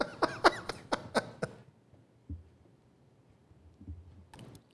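A man's soft, breathy chuckling: a quick run of short laughs over the first couple of seconds, then near silence.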